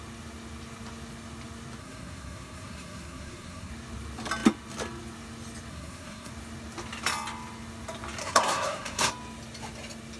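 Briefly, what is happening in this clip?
A portable gas stove burning under a steel pot, a steady low hum.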